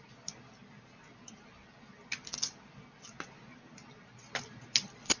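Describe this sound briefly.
Slime being stretched, folded and squeezed by hand, giving sharp clicking pops of trapped air bubbles.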